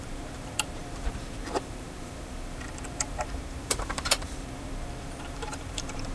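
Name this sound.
clock parts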